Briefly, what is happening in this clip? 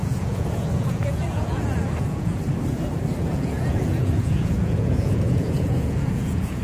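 Street ambience.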